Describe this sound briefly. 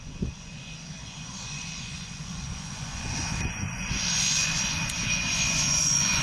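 Swiss Air Force F/A-18 Hornet's twin General Electric F404 turbofans running as the jet taxis past on the runway: a high turbine whine over a low rumble.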